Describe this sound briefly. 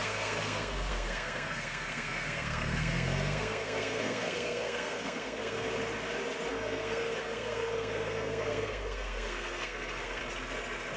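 Engines of off-road vehicles, a four-wheel-drive ambulance and a farm tractor, working along a muddy forest track.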